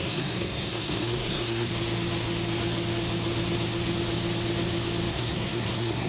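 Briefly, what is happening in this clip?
Case IH combine running steadily: an even engine drone with a steady high hiss over it.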